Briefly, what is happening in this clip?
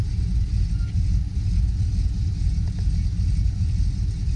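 Land Rover Discovery engine working under load as it climbs a steep muddy track, a steady low rumble.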